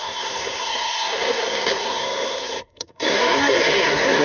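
Cordless drill boring down through a van's countertop to make a hole for a propane line. The motor whines under load, stops for a moment just under three seconds in, then starts again at a different pitch.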